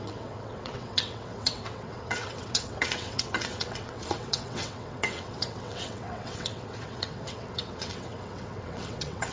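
Wooden chopsticks clicking and scraping against a stainless steel bowl as sliced figs and lemongrass are tossed together, in irregular light clicks over a faint low hum.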